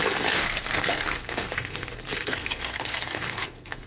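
Plastic wrapper of a pack of Dutch speculaas cookies crinkling and crackling as it is pulled open by hand. The crackle comes in bursts and eases off near the end.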